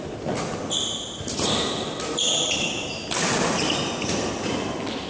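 Badminton rackets striking a shuttlecock in a rally, about five sharp hits under a second apart, with players' shoes squeaking on the court floor.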